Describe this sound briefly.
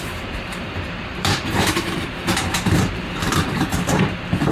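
Cardboard box being handled and opened by hand: scattered knocks, taps and scrapes of cardboard.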